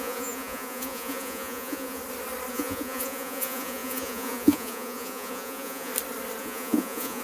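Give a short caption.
Steady hum of a honeybee colony on the open hive frames. A few short, sharp knocks from the hive tool and wooden frames being worked.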